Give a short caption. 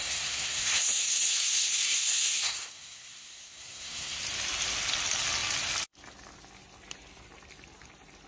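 Kitchen cooking sounds.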